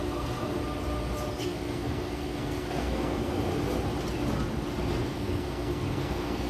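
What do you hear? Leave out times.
CPTM series 2000 electric train standing at an underground platform with its doors open, its onboard equipment giving a steady hum of two low tones under station noise.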